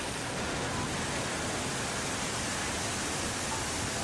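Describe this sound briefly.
Rows of plaza fountain water jets spraying up and splashing back down onto the wet pavement: a steady, even rush of falling water.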